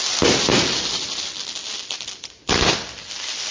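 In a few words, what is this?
firework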